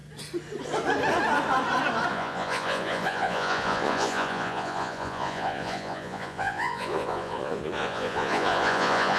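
Theatre audience laughing, rising about half a second in and carrying on, over a steady low hum.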